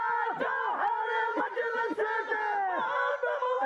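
A group of men's voices chanting and calling out together in overlapping, gliding phrases, several dropping sharply in pitch, over a steady held tone underneath; devotional chanting in praise of the Prophet.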